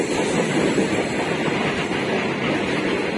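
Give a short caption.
A goods train's covered freight wagons rolling past at close range, their wheels on the rails making a steady, unbroken rumble.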